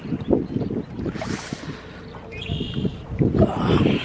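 Lake water splashing and lapping close to the microphone at the shoreline, in uneven bursts with a brief hissing splash about one and a half seconds in.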